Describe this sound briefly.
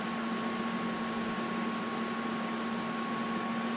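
Lincoln TIG200 Squarewave TIG welding arc burning continuously while silicon bronze is built up on cast metal: a steady buzzing hum with a faint high tone and hiss, and a few faint ticks.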